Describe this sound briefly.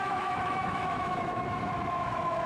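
Fire engine siren sounding one long wail that falls slowly and steadily in pitch, the way a mechanical siren winds down.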